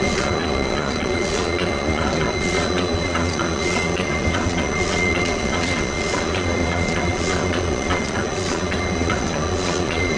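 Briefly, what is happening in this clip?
Roll-fed label printing press with UV, lamination and die-cutting units running steadily.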